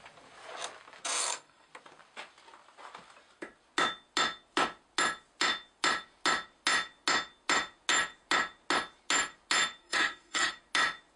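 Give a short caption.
Hot steel being hand-forged on an anvil. First comes a long run of irregular heavy blows on a handled top tool set on the red-hot blade.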